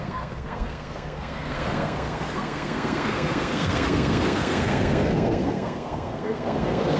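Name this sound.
ocean waves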